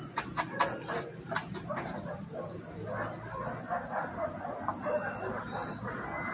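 A steady high-pitched insect chorus, crickets or cicadas, pulsing rapidly without a break. Beneath it, light rustling of dry breadcrumbs as a shrimp is pressed into them and lifted out.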